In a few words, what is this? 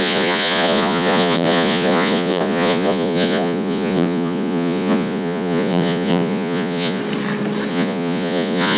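landing net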